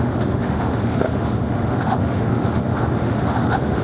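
Felt-tip marker scratching across paper in a run of short strokes as an equation is written by hand, over a steady low background hum.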